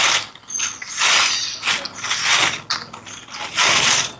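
Macaque biting and chewing lotus seeds and their green seed pod: a run of short, faint crunches about a second apart, with one sharper click near the end.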